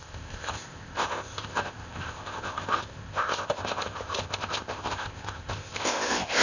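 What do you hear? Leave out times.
Handmade paper bus models being handled and slid over a cloth tablecloth.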